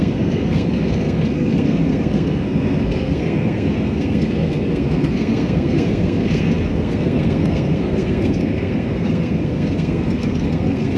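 Airbus A320-216's CFM56 engines and the rolling wheels heard from inside the cabin as the jet rolls down the runway: a loud, steady, deep rumble.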